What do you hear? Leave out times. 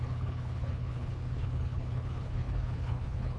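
Steady low rumble with a faint high hum above it.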